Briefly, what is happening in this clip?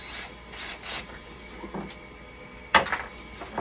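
Hand-handling of tools and parts.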